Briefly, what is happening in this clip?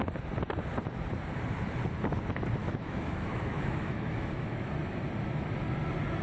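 Wind buffeting the microphone over the steady rush of a vehicle moving at highway speed.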